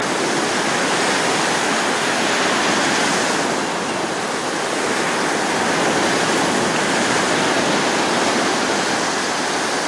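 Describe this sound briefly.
Ocean surf breaking and washing in around the shallows, a steady rush that swells and eases a little in loudness.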